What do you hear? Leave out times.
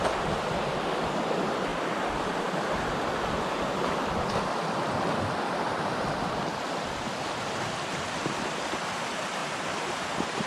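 Small forest stream rushing over rocks: a steady hiss of running water, with a few faint knocks from handling a backpack.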